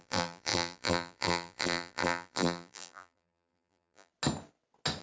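Hatchet chopping into an American sycamore spoon blank braced on a wooden stump, thinning its underside: quick sharp strikes about three a second, a pause of about a second, then a few more.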